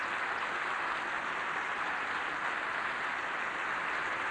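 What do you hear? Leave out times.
Concert audience applauding steadily.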